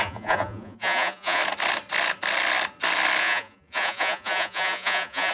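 Cordless 20-volt impact drill hammering at a tight 1-inch lock nut on a wheel hub, run in short repeated bursts. There is a brief pause about three and a half seconds in, and a few clicks come before the first burst.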